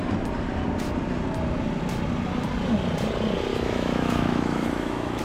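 Steady rush of wind and road noise from riding, with a motor vehicle's engine rising over it from about three seconds in.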